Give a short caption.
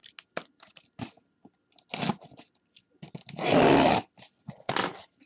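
A cardboard shipping case being opened by hand.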